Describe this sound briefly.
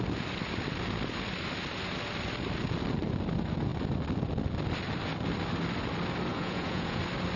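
Race car engine running at speed around a circuit, its pitch rising and falling, under a steady rush of wind noise on the microphone.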